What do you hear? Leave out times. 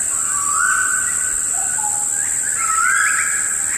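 A steady high-pitched insect drone, like crickets, under repeated bird calls.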